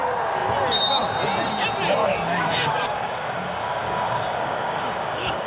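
Pitch-side sound of a football match in an empty stadium: players' faint shouts and calls, with a few thuds of the ball being kicked, over a steady background hum.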